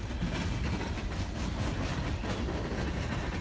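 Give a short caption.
A CSX freight train's open-top hopper cars rolling past, wheels clattering over the rail joints.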